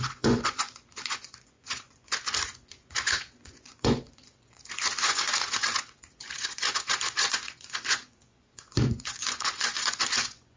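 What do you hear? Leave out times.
A 3x3 speedcube being turned one-handed: quick runs of dry plastic clicking and rattling from the cube's layers, broken by a few sharp knocks.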